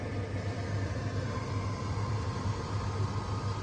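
A steady low machine hum with a constant rushing noise over it, starting suddenly just before and running unchanged.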